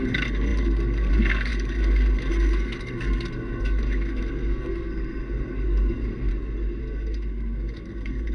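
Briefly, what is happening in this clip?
Nissan 350Z's 3.5-litre V6 running hard through a Nismo catback exhaust, heard inside the cabin under heavy low road and wind rumble.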